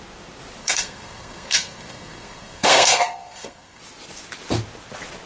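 Umarex HDP50 CO2 pistol fired once, about two and a half seconds in: a sharp shot followed by a brief metallic ring as the 12.5 mm steel ball strikes a tin can. Two shorter sharp clicks come before the shot, and a few softer knocks follow near the end.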